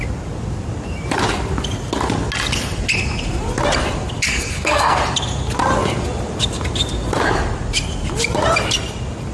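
Tennis rally on a hard court: repeated sharp pops of rackets striking the ball and the ball bouncing on the court. A player gives short grunts on some of the strokes.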